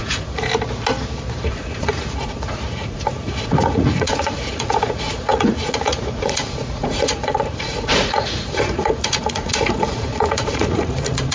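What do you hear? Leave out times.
Irregular small metallic clicks and ticks of a 3 mm hex key turning in small bolts on an e-bike frame as they are threaded in and tightened.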